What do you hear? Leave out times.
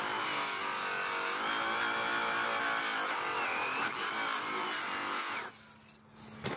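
Electric rotary polisher with a white buffing wheel loaded with green aluminum oxide compound, running at high speed against an aluminum truck wheel rim on the finishing pass. Its whine rises and falls continuously.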